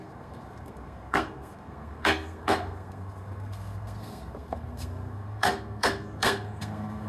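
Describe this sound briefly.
Hammer blows pounding on the seized pistons of a 1958 Lincoln 430 V8 block: about ten sharp knocks, each with a short ring, mostly in quick runs of two or three.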